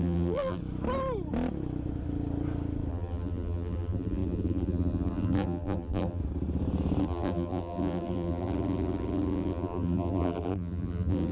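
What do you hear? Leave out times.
Sport ATV's single-cylinder four-stroke engine running as it is ridden along a trail, its pitch rising and falling again and again as the throttle is worked. Sharp knocks and rattles from the machine come through here and there.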